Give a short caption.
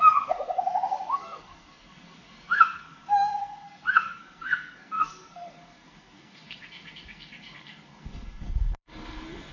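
Gibbons calling.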